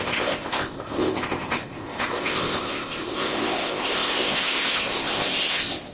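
Dry pasta being poured from a plastic packet into a pot of boiling water. Scattered rattles and rustles build into a steady rushing patter, which stops abruptly near the end.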